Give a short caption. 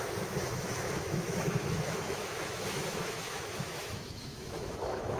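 Wind buffeting the microphone over a steady rush of water past the hull of a sailing yacht moving at about 9–10 knots.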